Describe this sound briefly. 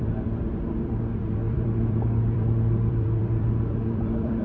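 Steady low hum of an L-line subway train standing at the terminal platform, its air-conditioning and auxiliary equipment running, with several held low tones.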